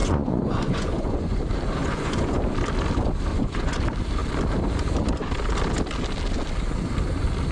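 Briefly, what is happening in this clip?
Wind buffeting a GoPro microphone and knobby tyres rumbling over a dirt trail on a downhill mountain-bike run, with frequent rattles and knocks from the bike.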